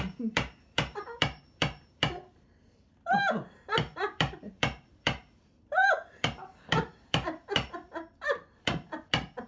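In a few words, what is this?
hammer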